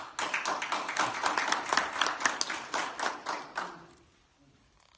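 A small audience of delegates applauding, a dense patter of hand claps that starts suddenly and dies away after about four seconds. The applause greets a proposed candidate for chairman, and the chair soon takes it as election by acclamation.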